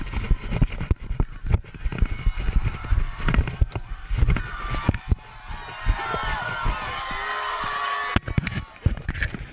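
Repeated heavy thumps and rubbing on a body-worn action camera as its wearer runs on grass, then many overlapping voices of onlookers and players shouting and talking.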